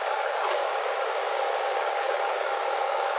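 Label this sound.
backhoe loader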